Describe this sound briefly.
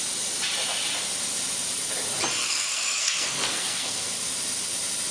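Daewoo Mynx 540 CNC vertical machining center running under power.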